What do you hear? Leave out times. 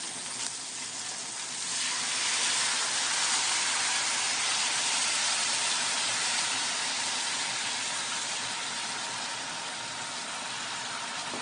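Red wine sizzling as it hits a hot stainless steel pot of seared beef short ribs.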